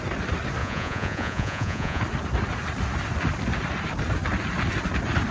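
Motorboat running at speed over choppy water, with wind buffeting the microphone: a steady, dense rush over a low rumble.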